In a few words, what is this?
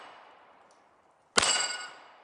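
pistol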